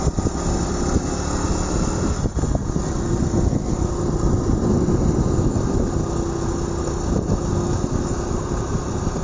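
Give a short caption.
Motorbike riding at speed: wind rushing over the microphone, with the engine running steadily underneath.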